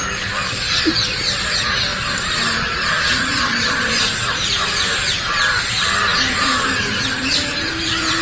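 A dense chorus of many small animals calling at once: overlapping chirps and short, quickly falling calls that keep up steadily without a break.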